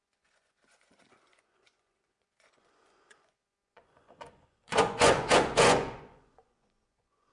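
Cordless drill run in about four quick bursts at the breaker panel, lasting about a second and a half, after some faint clicking and handling sounds.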